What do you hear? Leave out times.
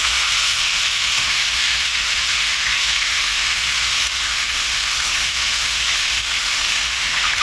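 Floured chicken pieces frying in shallow grease in a cast iron skillet.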